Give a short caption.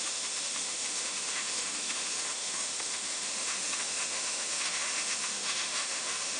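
Airbrush spraying paint, a steady hiss of air, over the continuous run of a spray booth's extraction fan.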